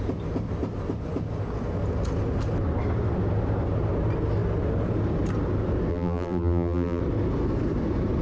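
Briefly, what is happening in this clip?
Steady loud drone of the AC-130J gunship's turboprop engines heard inside the cabin.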